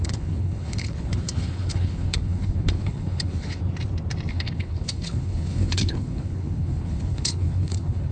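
A steady low rumble, like a vehicle heard from inside, with scattered light clicks and rattles over it.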